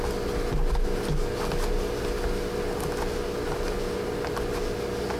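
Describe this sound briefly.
Scattered light clicks and taps from loading a new bobbin into a sewing machine's bobbin case and bringing up the thread, over a steady hum. The machine is not stitching.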